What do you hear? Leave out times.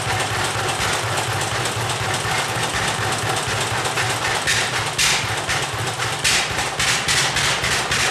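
Large antique tractor engine running steadily just after a cold start.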